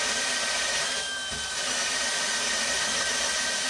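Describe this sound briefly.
DeWalt DCD999 cordless drill running under load, boring a large Forstner bit into thick wood: a steady motor and gear whine that holds its pitch without bogging down.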